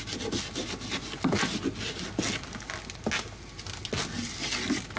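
Chalk writing a name on a blackboard: a run of irregular short scratches and taps.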